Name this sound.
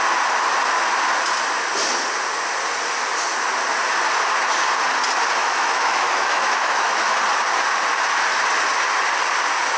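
workshop ambience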